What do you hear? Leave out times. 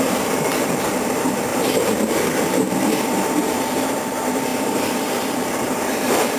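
Passenger train running, heard from inside the carriage: a steady rumble of wheels on the rails, broken by a few sharp clicks.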